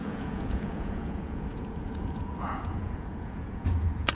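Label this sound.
fish splash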